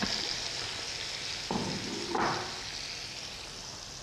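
Tomato, ginger and green-chilli paste sizzling in hot oil in a non-stick frying pan, the hiss slowly dying down. A wooden spatula stirs it, scraping twice about two seconds in.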